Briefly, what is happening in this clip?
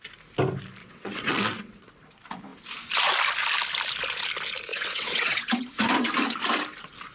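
Water being poured and splashing in several separate bursts.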